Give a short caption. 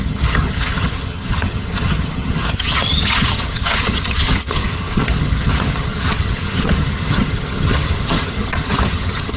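A hiker's footsteps on grass and dirt trail, a run of short steps throughout.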